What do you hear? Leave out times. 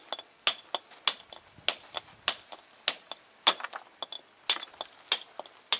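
Hand hammer striking a steel chisel held against a stone.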